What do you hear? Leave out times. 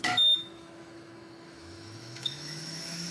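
Hot air rework station being set up.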